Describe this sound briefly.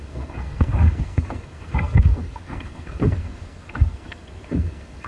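Small waves slapping and knocking against the hull of a fishing kayak.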